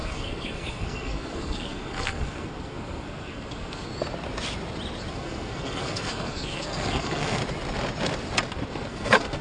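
Steady wash of water and wind noise beside a small boat, with a few brief splashes from a hooked pike at the surface.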